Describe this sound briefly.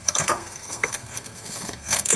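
Irregular metallic clicks and taps from a quarter-inch ratchet, extension and 10 mm socket being fitted onto a hidden bolt head.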